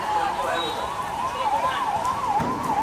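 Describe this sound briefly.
An emergency vehicle's siren in a fast yelp.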